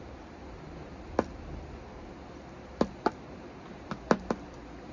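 A vintage Diapede tobacco pipe knocked bowl-first against the palm of a hand to empty out the ashes: about six short, sharp taps, irregularly spaced, with a quick group of three near the end.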